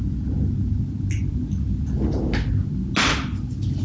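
Clear plastic Blu-ray case being handled and opened: a few faint plastic clicks, then one sharp snap about three seconds in as the case comes open.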